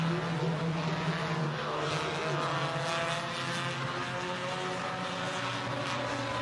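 Several U-Car class race cars running laps on a dirt oval, their engines droning steadily together.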